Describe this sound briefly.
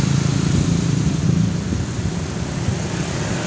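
Steady road traffic: cars and motorcycles driving past, a continuous mix of engines and tyre noise.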